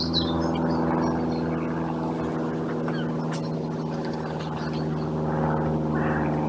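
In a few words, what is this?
crow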